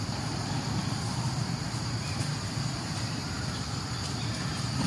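Steady, high-pitched insect chorus droning over a low background rumble.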